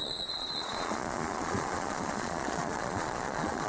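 A referee's whistle sounds one blast lasting about a second, starting the swim-off. Then comes loud, continuous splashing as water polo players sprint through the water for the ball.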